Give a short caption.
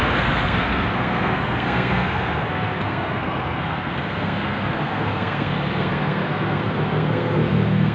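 Rusted steel brackets clinking and knocking together as they are handled.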